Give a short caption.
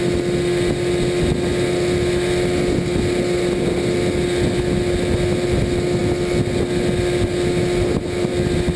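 Outboard motor running steadily under way, pushing a welded aluminum skiff, with wind and water rushing past.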